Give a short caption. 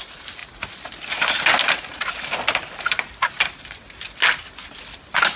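Steady high-pitched insect chorus, its pitch jumping abruptly at edits, with scattered rustling and sharp knocks from the builder moving about and handling bamboo.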